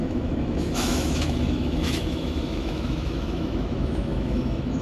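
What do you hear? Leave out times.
School buses driving past with their engines running in a steady low rumble.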